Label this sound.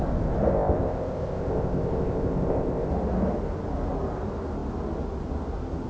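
airplane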